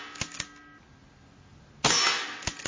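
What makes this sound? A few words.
air rifle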